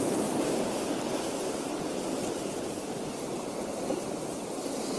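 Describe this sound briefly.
Ocean surf: a rushing wash of water that swells and falls back several times as the waves come in.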